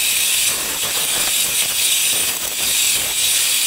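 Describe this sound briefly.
Bandsaw running while a hardwood plane body is shaped on it.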